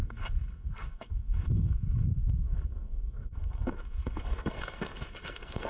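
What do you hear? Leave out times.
Footsteps of a hiker walking a dry dirt trail, a steady run of short steps.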